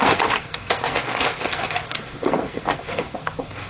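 Plastic MRE bag crinkling as its sealed ration packets are tipped out and slide onto a tray, rustling and clattering. The sound is busiest in the first second, then thins to scattered light ticks.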